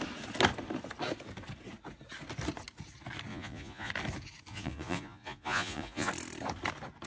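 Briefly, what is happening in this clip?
Plastic door-sill and kick-panel trim being handled and pulled at by gloved hands: irregular scraping, rustling and clicks.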